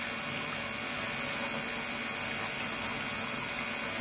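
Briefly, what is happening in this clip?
Ultrasonic cleaning equipment running with water flowing through it: a loud steady hiss laced with many steady high tones.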